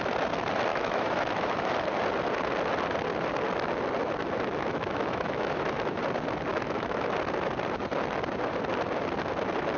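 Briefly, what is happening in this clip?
Steady rushing wind noise on a camera mounted on the outside of a moving BMW Z3 roadster, mixed with the car's driving noise.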